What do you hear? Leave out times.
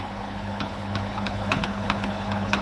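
Wooden spatula stirring thick, starchy coconut pudding in a stainless steel pan, with irregular scrapes and light knocks against the pan. Under it runs a steady low hum.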